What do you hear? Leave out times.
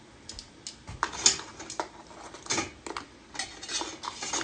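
Metal utensil clattering and scraping against a stainless steel pot, its steamer basket and crab shells, in irregular clicks and knocks.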